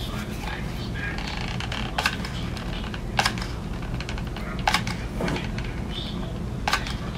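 Four sharp clicks or taps, spaced one to two seconds apart, over a steady low hum.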